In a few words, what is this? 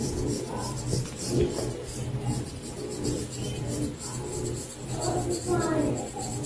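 comb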